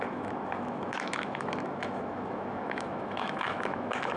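Stiff MRE cracker pouch crinkling and crackling as it is pulled open by hand, in irregular sharp crackles.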